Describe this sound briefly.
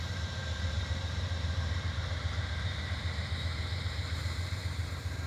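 Amtrak GE P42DC diesel locomotive passing close with its diesel engine running as a steady low drone.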